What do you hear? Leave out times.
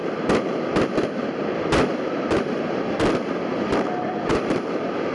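Fireworks going off in quick succession.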